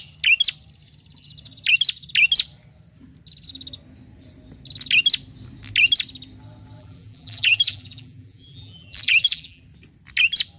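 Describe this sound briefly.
Caged prenjak calling.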